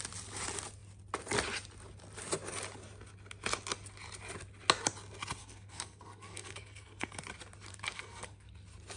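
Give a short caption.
Paper and cardboard rustling and crinkling with light taps and knocks as items are handled and lifted out of a tissue-paper-lined cardboard box.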